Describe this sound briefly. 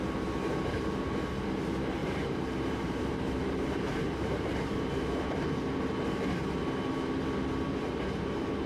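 Hankyu 8200 series electric commuter train heard from on board, running at speed between stations: steady running noise with wheels clattering over rail joints.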